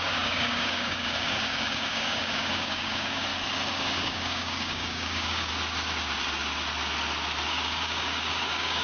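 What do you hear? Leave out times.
John Deere 9330 tractor's diesel engine running steadily while the tractor pushes and packs silage with its front blade.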